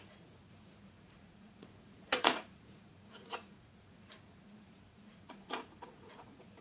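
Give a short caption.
Small hard-plastic Playmobil toy parts clicking and clacking as a folding table and folding chairs are folded and set down on a tabletop: scattered clicks.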